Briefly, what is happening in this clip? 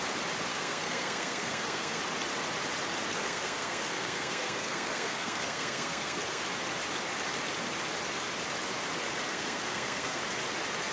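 Heavy rain falling steadily.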